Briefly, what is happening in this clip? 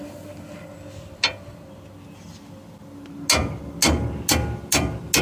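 Runs of sharp metallic clicks and clinks as a 17mm wrench is worked on a front suspension nut.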